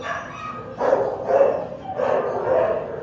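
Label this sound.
dog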